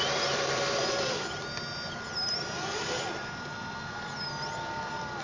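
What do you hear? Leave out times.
RC scale-model Liebherr 634 crawler loader's electric drive and hydraulic pump whining as it pushes sand.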